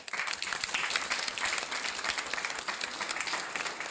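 Audience applauding, breaking out suddenly just after the start and keeping up a dense, steady clapping.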